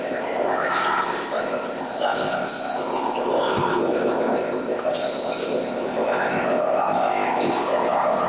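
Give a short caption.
A basketball game in a large gym: a ball dribbled and bouncing on the court amid shouting voices of players and spectators, with the echo of the hall.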